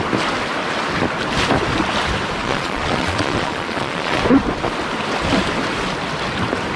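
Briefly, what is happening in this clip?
Whitewater rapids rushing around an inflatable packraft.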